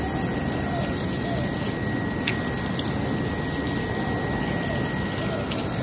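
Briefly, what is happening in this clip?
Water from a garden hose running steadily into the soil of a large plant pot, a continuous gushing splash. A faint steady high whine sits under it.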